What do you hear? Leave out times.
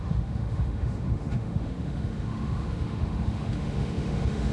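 A low, steady rumble of wind on the microphone and a bicycle rolling over packed desert dust.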